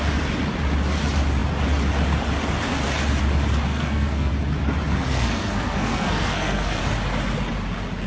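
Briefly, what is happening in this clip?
Wind buffeting the microphone over choppy sea water.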